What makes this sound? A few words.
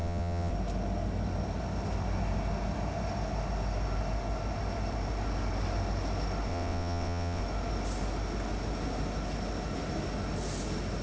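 freight train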